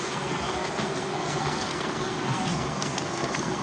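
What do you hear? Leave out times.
Ride-on miniature railway train running along its track, heard from the train itself: a steady rumble of wheels on rails with a few sharp clicks.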